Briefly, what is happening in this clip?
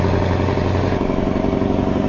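Scania 164 L 580's V8 diesel with an open exhaust pipe running as the truck drives along.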